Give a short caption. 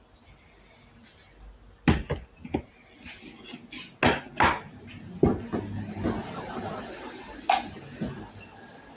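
Scattered sharp knocks and clicks.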